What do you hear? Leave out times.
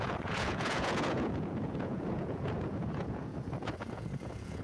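Motorcycle riding at speed.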